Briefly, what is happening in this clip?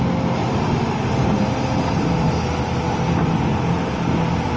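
Komatsu PC210LC excavator running with a steady whine as it tracks along a lowboy trailer deck.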